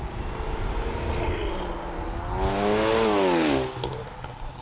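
Car engine revving hard as a car pulls away, the pitch climbing to a peak about three seconds in and falling back, over a steady low engine rumble.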